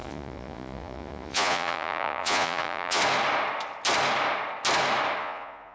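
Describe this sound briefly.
A shot timer's short beep.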